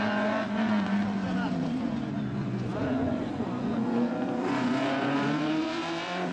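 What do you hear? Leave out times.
Alfa Romeo saloon race car's engine revving hard and lifting off over and over as it weaves through a slalom of cones, its pitch climbing and dropping with each burst of throttle.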